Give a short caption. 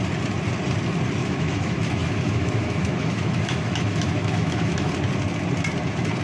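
Steady rushing of a lit gas burner and vermicelli frying in a nonstick wok, with a few light knocks of a wooden spatula against the pan.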